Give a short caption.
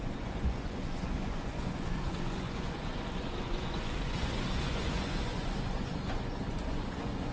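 Scania P250 truck's diesel engine running steadily at low speed, a low rumble heard from inside the cab.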